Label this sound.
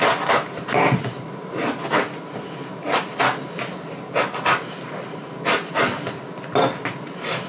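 knife chopping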